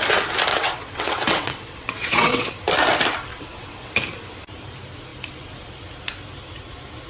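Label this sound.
ice cubes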